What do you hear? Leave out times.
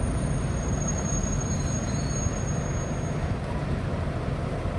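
Inside a diesel railcar rolling slowly through a station.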